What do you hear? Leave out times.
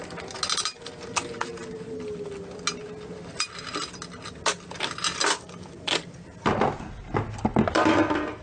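Metal tools and small engine parts clinking and clicking as a wrench works the nuts holding a small engine's carburetor.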